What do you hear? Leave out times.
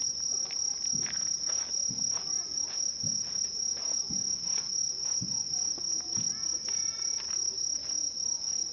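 A steady high-pitched trilling chorus of crickets that never lets up.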